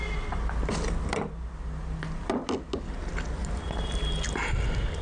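Close-miked sounds of eating by hand: sips from a glass of juice, a few sharp knocks around the middle, and fingers squishing into rice and red spinach saag, over a steady low hum.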